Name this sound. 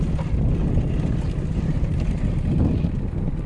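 vehicle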